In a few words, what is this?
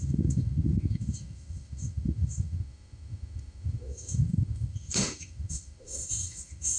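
spear impact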